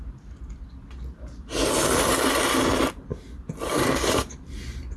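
Loud slurping of thick jjamppong noodles sucked up from the bowl, in two long noisy pulls about two and four seconds in, with a third starting at the very end.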